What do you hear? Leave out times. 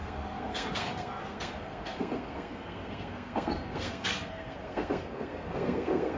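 Onboard running sound of a JR East 209 series 2100-subseries electric train: a steady rumble of wheels on rail with scattered clicks over rail joints.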